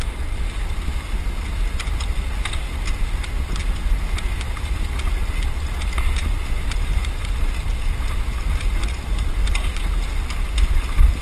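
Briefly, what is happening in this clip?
Wind noise on a helmet-mounted GoPro HD Hero microphone while riding a road bike: a steady low rumble, with faint scattered ticks.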